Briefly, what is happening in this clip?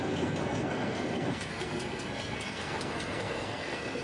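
Double-stack container train's well cars rolling past, a steady rumble of steel wheels on the rails with clickety-clack over the rail joints.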